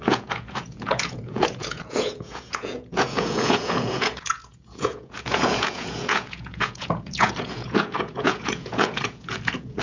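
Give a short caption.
Close-miked eating sounds of a person chewing braised aged kimchi with pork belly, with wet mouth clicks and bites in quick irregular succession.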